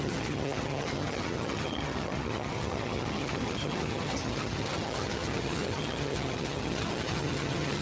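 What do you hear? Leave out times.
Diesel-hauled freight train passing close by.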